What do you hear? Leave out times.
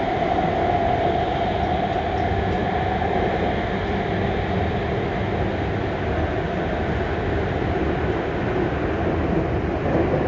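Minatomirai Railway Y500 series electric train running through a tunnel, heard from inside the car.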